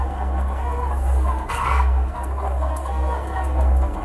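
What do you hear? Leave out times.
A flock of broiler breeder hens and roosters clucking and calling, with a few louder calls standing out, over a steady low hum.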